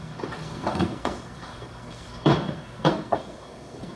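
A few short knocks and clicks of small objects being handled on a workbench, the loudest a sharp knock a little past halfway, followed quickly by two lighter ones.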